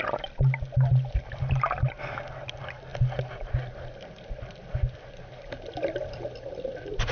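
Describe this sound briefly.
Water sloshing and gurgling heard underwater around a swimming snorkeler, with a low rumble and many irregular dull knocks.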